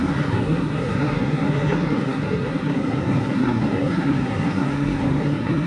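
JCB 3DX backhoe loader's diesel engine running steadily while the backhoe arm lifts a full bucket of soil, with two faint clicks about two and three and a half seconds in.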